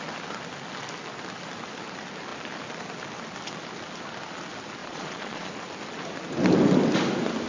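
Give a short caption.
Steady rain falling.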